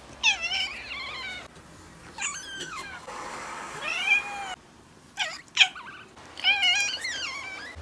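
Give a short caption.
A domestic cat meowing over and over, mostly short meows.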